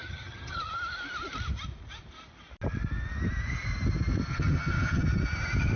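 Electric motor whine of RC monster trucks driving on pavement: a wavering high whine that rises and falls with the throttle. About two and a half seconds in it cuts off abruptly to a steadier, higher whine with heavy low rumbling underneath.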